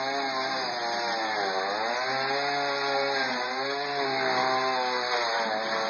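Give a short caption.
Stihl two-stroke chainsaw cutting through a wooden dresser, its engine pitch repeatedly sagging under load and climbing back as the chain bites and clears.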